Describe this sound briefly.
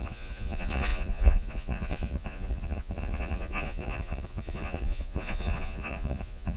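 A caver moving over lava rock: irregular scuffing, scraping and rustling of clothes and gear, with many small clicks.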